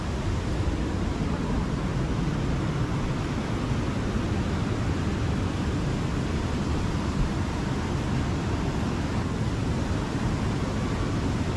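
Waterfall's water rushing and splashing: a loud, steady, even noise that does not let up.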